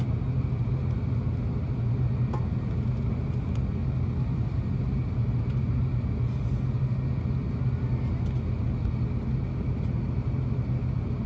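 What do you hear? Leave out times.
ATR 72-600 turboprop engines running during ground taxi, heard from inside the cabin: a steady, loud low drone with a faint high whine over it.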